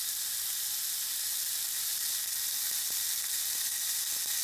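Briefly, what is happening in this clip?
A beef cuvette searing on a grill grate over hot coals.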